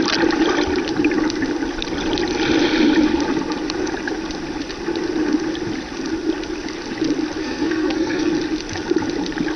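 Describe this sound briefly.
Muffled underwater water noise picked up by a camera filming beneath the surface.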